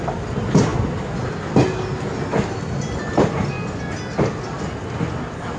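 Godavari Express train running over rail joints: a sharp wheel clack roughly once a second over a steady rumble.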